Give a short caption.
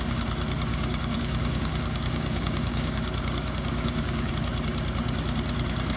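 Engine of a tractor-mounted tube-well boring rig running steadily at an even speed as it drives the drilling.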